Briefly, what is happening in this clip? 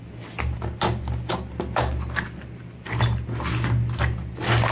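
Hands kneading, squeezing and poking thick glossy slime, a blend of store-bought and homemade slime, giving dense irregular sticky crackles and small popping clicks.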